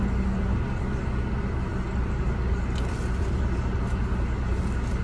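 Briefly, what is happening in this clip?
Steady low hum of an idling car heard inside the cabin, with a few light clicks and scrapes of a plastic fork against a foil food tray.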